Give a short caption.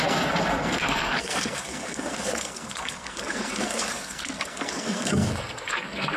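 Water sloshing and splashing against a small trimaran's hull, with rustling handling noise from the boat.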